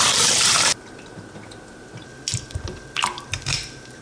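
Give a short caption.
Water from parboiled pork back-bones poured out of a stainless stockpot through a mesh strainer into a stainless steel sink.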